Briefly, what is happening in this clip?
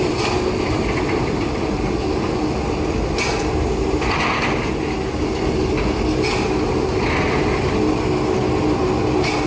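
Steam hissing from a small tank locomotive with scattered clicks and knocks.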